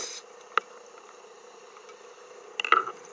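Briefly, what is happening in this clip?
Scuba diver's regulator breathing underwater, heard through the camera housing.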